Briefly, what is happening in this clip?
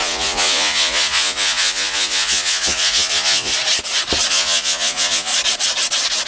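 80-grit sandpaper rubbed by hand over the cured fiberglass-and-resin skin of a model airplane wing, in rapid, even back-and-forth strokes: the final resin coat being sanded flat and smooth.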